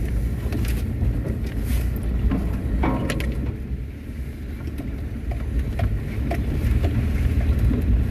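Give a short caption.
Land Rover engine running steadily under way, heard from inside the cab, with scattered knocks and rattles as it drives over a rutted, muddy track.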